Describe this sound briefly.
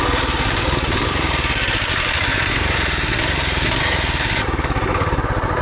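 Trailmaster MB200 mini bike's 196cc single-cylinder four-stroke engine running steadily, its governor-limiting screw removed for a higher governor setting.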